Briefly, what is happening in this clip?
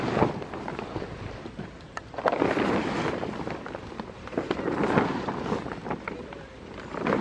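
Black plastic tarp crinkling and rustling as it is gathered and pulled by hand, in repeated surges of crackle.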